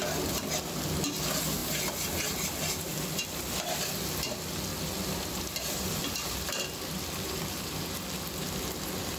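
Chicken pieces frying in oil in a stainless steel pot, sizzling and crackling steadily while a metal slotted spatula stirs them. The water has cooked off, so the chicken is now frying in the leftover oil.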